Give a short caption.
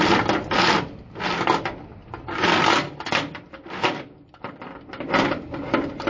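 Grade 70 steel transport chain rattling and clinking as it is handled, its links knocking against the ribbed aluminium trailer deck in irregular bursts.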